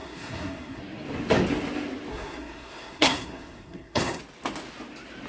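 LG Industrial Systems passenger elevator arriving at the landing after a hall call and its doors sliding open, with a series of clunks from the car and door mechanism. No arrival chime sounds, because the chime is broken.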